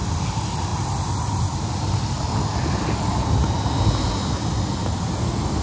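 Steady outdoor background noise: an even hiss over a low, uneven rumble, with no distinct events.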